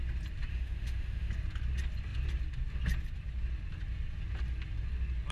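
A GAZ-66 truck heard from inside its cab while it drives over rough, boggy ground: the engine drones steadily and low, and the cab gives scattered rattles and knocks, the sharpest a little before the end.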